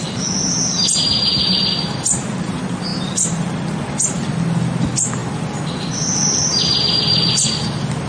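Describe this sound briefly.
Birds chirping in a looped background ambience track.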